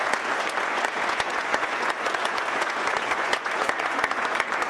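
A large audience applauding: many hands clapping steadily, dying away right at the end.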